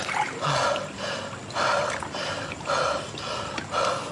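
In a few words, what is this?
breathing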